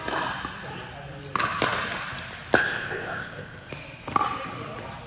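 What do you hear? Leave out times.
Pickleball rally: paddles striking a hard plastic ball with sharp pops at irregular intervals, mixed with the ball bouncing on the court, each hit ringing on briefly in a large indoor hall.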